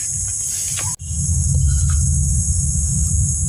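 Insects chirring steadily in a high, even band. The sound cuts out abruptly about a second in, then returns with a low rumble underneath.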